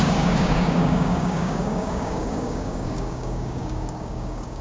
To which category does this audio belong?
Soundscapes > Nature